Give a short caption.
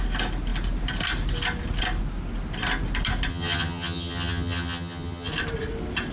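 Irregular metallic clicks and clinks from a hand tool working a stuck oxygen sensor loose from a removed exhaust downpipe, over a low steady hum.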